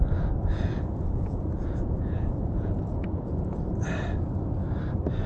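Steady low wind rumble on the microphone over open water, with soft hissing puffs every half second or so and a louder one about four seconds in.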